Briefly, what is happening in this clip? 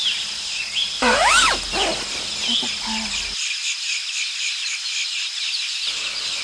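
Forest ambience: many small bird chirps over a steady high insect drone.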